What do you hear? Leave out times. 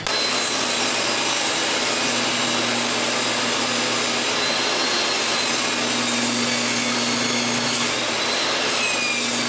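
Wood rubbing and scraping against wood.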